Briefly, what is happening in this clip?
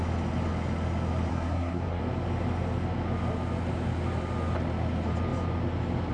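Avant 528 compact loader's diesel engine running steadily under hydraulic load as its backhoe attachment digs soil.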